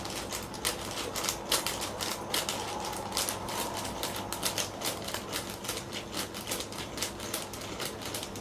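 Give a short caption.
Motorised cat toy, a furry tail poking out of a crinkly plastic snack-bag pouch, jerking about on its own: the plastic crackles and rattles in fast, dense clicks over a faint steady hum.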